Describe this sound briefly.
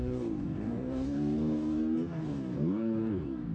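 Motocross dirt bike engine being ridden hard.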